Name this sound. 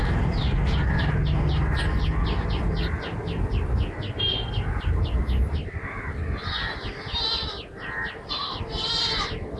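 animal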